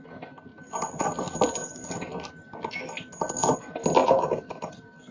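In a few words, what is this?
clatter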